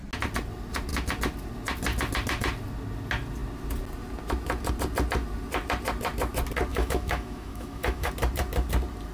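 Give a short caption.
Kitchen knife chopping and slicing vegetables (radish, carrot, chili) on a plastic cutting board.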